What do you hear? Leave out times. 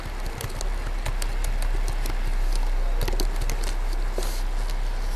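Keystrokes on a computer keyboard: a run of irregular clicks as a short word is typed, over a steady low hum.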